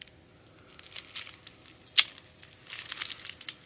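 Clear plastic shrink-wrap on a firework pack crinkling as it is handled and turned, in short scattered rustles with one sharper crackle about two seconds in.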